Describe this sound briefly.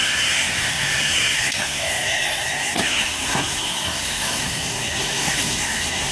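Electric hydraulic pump motor of a radio-controlled excavator whining steadily, its pitch dipping and recovering as the load changes while the bucket digs.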